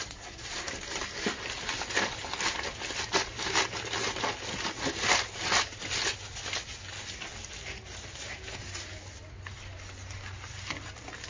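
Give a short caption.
Wrapping material crinkling and rustling as it is handled while packing a potted plant, in irregular fits and starts.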